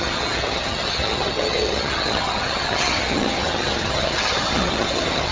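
Automatic double-side adhesive labeling machine running: a steady mechanical noise from its motors and conveyor, with a faint steady high tone and a low hum under it.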